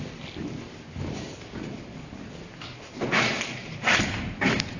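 Footsteps scuffing on a concrete tunnel floor, faint at first, with a few louder scuffs about three and a half and four and a half seconds in.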